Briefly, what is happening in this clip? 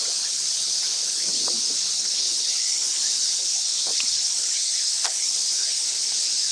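Steady, high-pitched hiss of a summer cicada chorus, with a few faint clicks and brief low knocks beneath it.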